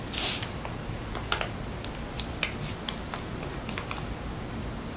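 Glue stick rubbed and dabbed along the edge of folded paper: faint, scattered soft scrapes and small ticks, the loudest a short scrape about half a second in.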